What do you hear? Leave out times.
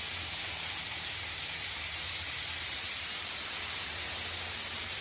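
PDQ LaserWash 4000 touchless car wash spraying high-pressure water over the car: a steady hiss of spray with a low hum underneath.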